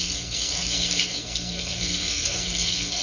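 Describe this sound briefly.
Kitchen tap running into a stainless-steel sink, the stream splashing over hands being rinsed, with a few knocks.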